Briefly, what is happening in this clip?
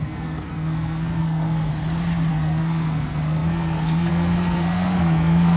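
Jeep Wrangler engine running at low revs while the vehicle crawls over rock, its note wavering slightly up and down.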